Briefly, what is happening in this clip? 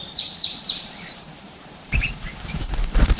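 Crested finchbill nestlings begging at the nest.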